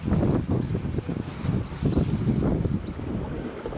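Wind buffeting the camera's microphone at the seaside: a low, uneven rumble.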